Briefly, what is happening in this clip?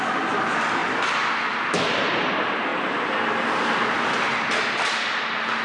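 Ice hockey game play in an arena: a steady wash of skates scraping the ice and rink noise.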